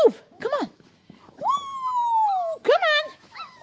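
Labrador retriever puppy whimpering and yelping: two short high cries, then a long high whine that slowly falls in pitch, then another short cry.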